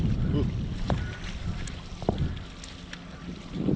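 Wind buffeting the microphone of a camera carried on a moving foil board at sea, a low rumble that eases off about halfway through.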